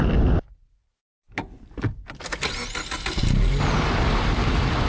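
Car driving along a dirt road: steady tyre and engine noise heard from low outside beside the front wheel. A brief silence about a second in, then a few clicks and a thump before the steady driving noise sets in.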